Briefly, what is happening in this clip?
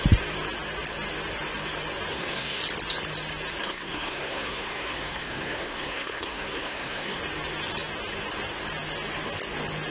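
Batter-coated cauliflower florets deep-frying in hot oil in a kadai: a steady sizzling hiss.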